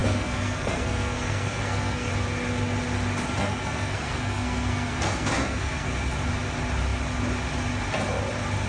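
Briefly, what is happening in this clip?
A 150-ton hydraulic powder compacting press running, its hydraulic pump unit giving a steady low hum. A higher tone cuts in and out several times as the press cycles, and a few sharp clicks and knocks are scattered through.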